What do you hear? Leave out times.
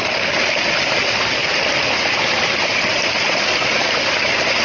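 Steady rush of flowing water, with faint small splashes and clicks as fish and debris are handled in a wet mesh net.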